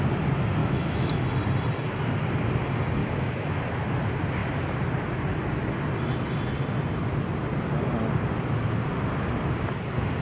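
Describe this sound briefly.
Steady traffic noise of a busy city street, mostly motorbikes passing.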